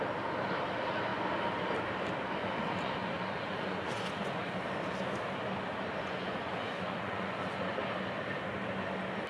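GE ES44AC diesel-electric freight locomotives working as they pass, with a steady low engine tone, followed by loaded coal hopper cars rolling on the rails. The sound drops off abruptly near the end.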